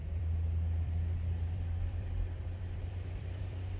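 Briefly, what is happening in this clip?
Car engine and road noise heard from inside the cabin.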